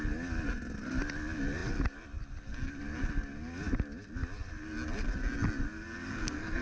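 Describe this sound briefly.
Dirt bike's engine running on the move, its revs rising and falling again and again with the throttle.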